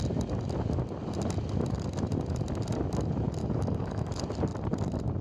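Wind buffeting the microphone of a moving motorcycle, a steady low rumble, with the bike's running noise and loose gravel crackling under the tyres.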